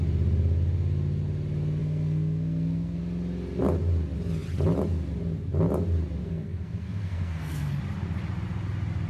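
Exhaust of a 2016 Dodge Ram's 5.7-litre Hemi V8 through a MagnaFlow straight-through, 1-in 2-out muffler with factory tips. It runs steadily at about 2000 rpm for three seconds or so, then takes three sharp revs about a second apart and settles back to a steady run.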